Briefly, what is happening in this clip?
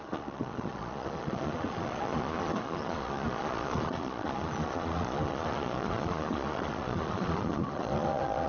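Narrow-gauge passenger coaches rolling past close by, the wheels clicking over the rail joints with a steady rumble.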